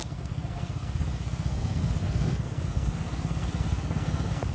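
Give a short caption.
Motorcycle engine running while riding slowly, a steady low rumble.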